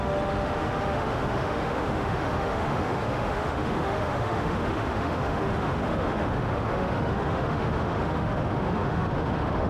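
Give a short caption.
Emax 2207 1900kv brushless motor spinning a 7x6 folding prop, its whine stepping up in pitch.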